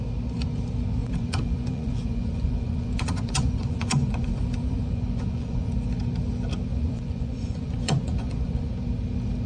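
Scattered small metal clicks and taps as pliers grip and work at a 3D printer's stuck hotend, the loudest a sharp click a little before the middle, over a steady low hum.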